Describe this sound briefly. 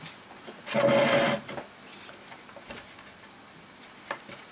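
Metal carburettor bodies from a rack of Keihin CV carbs being handled and worked apart by hand: scattered clicks, knocks and rubbing.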